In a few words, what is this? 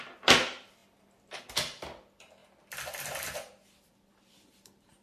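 keyboard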